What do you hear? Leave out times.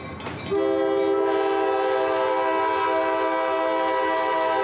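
A grade-crossing bell dings steadily as a freight train led by 4-axle EMD diesel locomotives approaches.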